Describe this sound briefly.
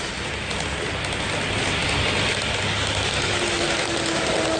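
N-gauge model trains (KATO 789 series 1000 and 731 series) running on the track: a continuous rushing hiss with fine ticking as the wheels roll over the rails and rail joints.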